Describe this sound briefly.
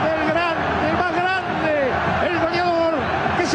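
A TV football commentator's goal call.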